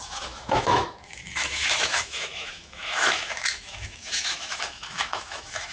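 Cardboard perfume packaging being handled: two sharp cardboard knocks about a second in, then irregular scraping and rustling as the cardboard insert holding the bottle is slid out of its box.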